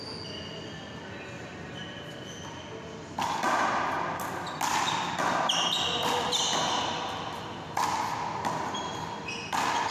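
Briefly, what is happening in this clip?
One-wall handball rally.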